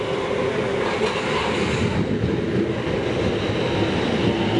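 Commuter train running into the station alongside the platform: a steady rumble of wheels on rail that builds a little in the first second and then holds.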